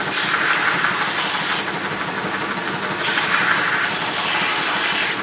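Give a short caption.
Bench belt sander running steadily while small pieces of ash are pressed against the moving belt, a rasping hiss that swells each time the wood meets the belt, several times over.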